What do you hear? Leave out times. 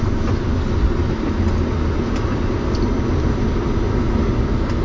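Scania truck's diesel engine and road noise heard from inside the cab while driving, a steady low rumble.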